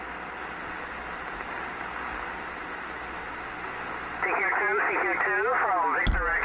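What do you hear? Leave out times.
Single-sideband receiver audio from an Elecraft K3 transceiver being tuned across the 2-metre band: steady band hiss with garbled, off-tune sideband voices.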